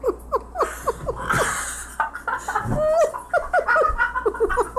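A person laughing in a rapid string of short, high-pitched giggles, about five a second, each note dropping in pitch.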